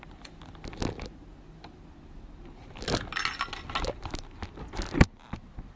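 Small metal objects jingling and clinking as they are handled, with a few knocks in between; the loudest knock comes a little after five seconds.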